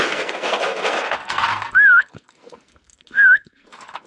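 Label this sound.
whistle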